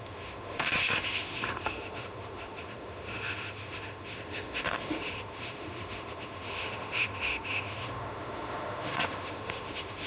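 A kitchen knife scoring a slab of set kalakand in a paper-lined sweet box, a soft crumbly scraping, with a few sharp knocks. The loudest knock comes about half a second in, with two more near the middle and near the end.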